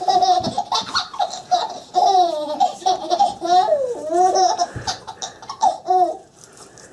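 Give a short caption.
A baby laughing in long, repeated bouts of high-pitched giggles.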